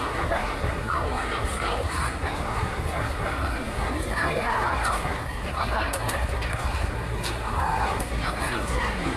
Gongyuan Rd., Luodong Township - Night Market
walking in the Street, walking in the Night Market, Traffic Sound, Various shops voices, Tourist